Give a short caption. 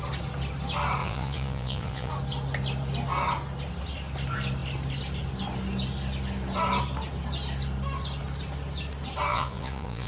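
Chickens clucking repeatedly in short calls, over a steady low hum, with a few sharp snips of scissors cutting razor clam tails.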